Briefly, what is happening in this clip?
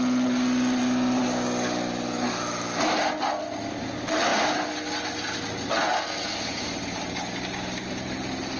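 Mahindra Yuvo 575 tractor running its PTO-driven shredder.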